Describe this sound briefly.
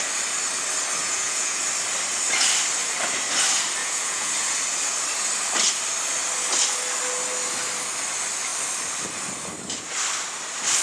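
Empty freight wagons (EWS MHA open box wagons) rolling past: a steady rumble and hiss of wheels on rail, broken by irregular clanks and knocks.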